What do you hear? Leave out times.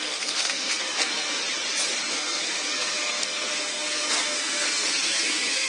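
Horizontal flow-wrap packing machine running with a steady hiss and whir, with a few sharp clicks scattered through.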